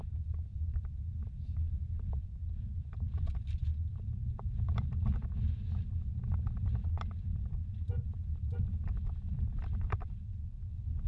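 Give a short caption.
Steady low rumble of a vehicle heard from inside the cabin as it drives a rough dirt track, with frequent knocks and rattles as it jolts over ruts and rocks.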